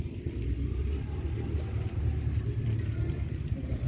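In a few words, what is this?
rooster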